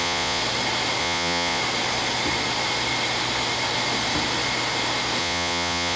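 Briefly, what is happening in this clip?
Simco CNC-635RW CNC spring-forming machine running.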